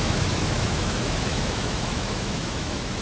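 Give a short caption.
Steady rushing outdoor noise with a low rumble.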